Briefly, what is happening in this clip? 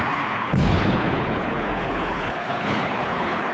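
Ice hockey play in a rink.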